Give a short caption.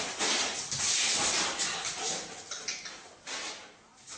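A dog barking and whimpering, with irregular sharp noisy sounds throughout.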